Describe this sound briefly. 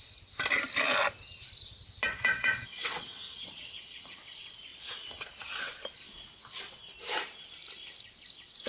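Bricklaying trowel tapping bricks down into wet mortar, in short clusters of sharp ringing clicks, with a few rougher scrapes of the blade through mortar. A steady high insect drone, like crickets, runs behind.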